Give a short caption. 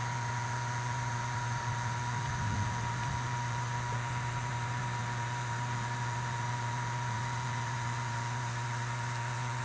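Laser engraver setup with its air-assist pump switched to high, running steadily.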